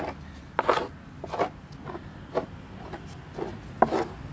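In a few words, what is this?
dough mixing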